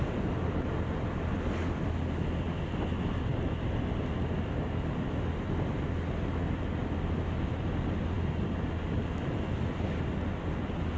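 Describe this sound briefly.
Steady wind rushing over the microphone of a riding motorcycle, with road and traffic noise underneath.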